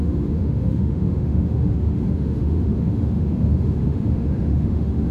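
Steady low rumble of a jet airliner's cabin noise in flight, the engines and rushing airflow heard from inside the cabin at a window seat.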